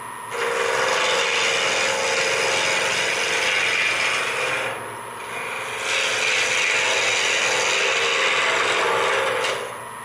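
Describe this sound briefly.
A spindle gouge cutting a wooden pen blank spinning on a wood lathe at about 1300 RPM, knocking the square edges off to rough it round.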